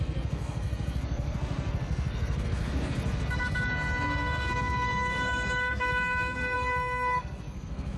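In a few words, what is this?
vehicle horn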